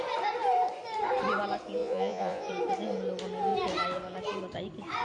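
Young children's voices, talking, calling out and laughing together while playing a group game.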